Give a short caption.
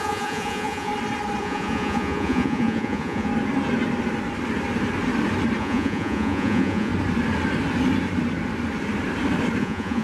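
WAP-7 electric locomotive sounding its horn as it passes at about 130 km/h.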